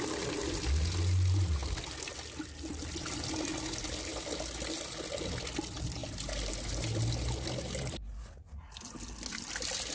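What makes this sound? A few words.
tap water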